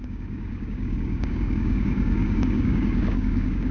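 A motor vehicle's engine running with road rumble, growing steadily louder.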